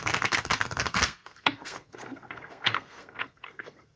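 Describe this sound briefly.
A deck of cards being shuffled by hand.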